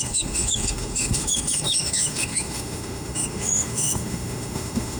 Sound effects > Animals
Rodents - Brown Rats; Several Babies Squeaking, Close Perspective
A group of baby domestic brown rats squeak while nourishing on their mom's milk.
pet-store, squeak, rat, pet, pet-shop, baby